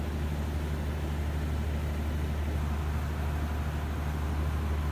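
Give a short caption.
Steady low diesel engine hum from a passenger train standing at the platform, running without change in pitch or level.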